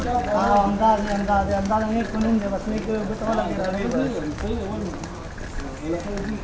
Thalgau, Austria - Walking with refugees I
A group of refugees during a walk from their camp to a church community for an afternoon coffee. This is a regular activity initiated by local volunteers when the first refugees arrived to Thalgau in summer 2015. At the beginning it was mainly Syrians, most of whom meanwhile got asylum and moved to other places, mainly Vienna. The ones remaining are mostly men from Afghanistan and Iraq, who recently got joined by a group from Northern Africa. According to Austria’s current asylum policy they barely have a chance to receive asylum, nevertheless the decision procedure including several interviews often takes more than a year. If they are lucky, though, they might receive subsidiary protection. Despite their everyday being dertermined by uncertainty concerning their future, they try to keep hope alive also for their families often waiting far away to join them some day.
During the last year, the image of refugees walking at the roadside became sort of a commonplace in Austria.